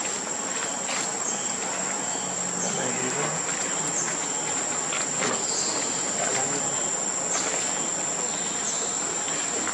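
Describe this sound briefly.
Insect chorus.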